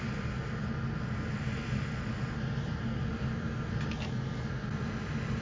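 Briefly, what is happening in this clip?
A steady low hum.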